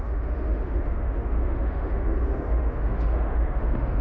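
Steady low rumble of a distant freight train approaching at full throttle.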